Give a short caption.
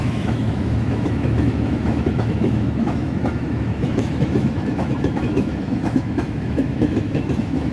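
Pakistan Railways passenger coaches rolling past at speed close by: a steady heavy rumble with wheels clicking and clattering over the rail joints.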